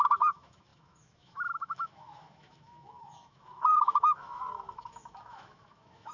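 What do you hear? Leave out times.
Zebra dove (perkutut) singing.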